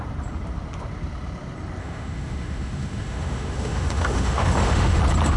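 A car driving past close by: a low engine and tyre rumble that builds over the last few seconds to its loudest near the end, with a scatter of small clicks as it passes.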